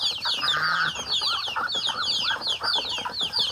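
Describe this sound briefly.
Mixed farmyard poultry feeding.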